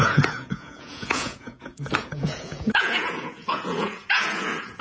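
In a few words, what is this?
dog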